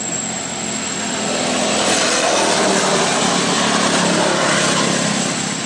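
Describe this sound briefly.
A passing engine.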